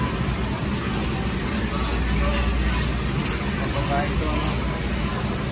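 Shopping cart wheels rolling over a concrete warehouse floor, a steady low rumble, under the hubbub of a busy store with faint, indistinct voices.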